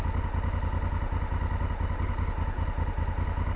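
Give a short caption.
Honda Africa Twin's parallel-twin engine running steadily at low revs, an even fast pulsing from the exhaust.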